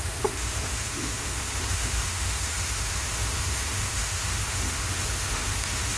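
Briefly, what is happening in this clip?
Beef slices sizzling in hot oil in a wok, a steady hiss.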